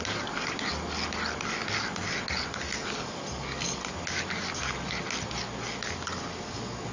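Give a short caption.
Metal spoon clinking against the inside of a ceramic cup while stirring yeast into warm milk.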